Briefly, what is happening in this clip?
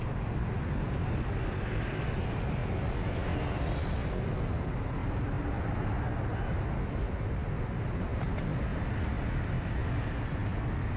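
Steady road and wind rumble from a vehicle travelling along a street, with the sound of other traffic mixed in; no distinct events stand out.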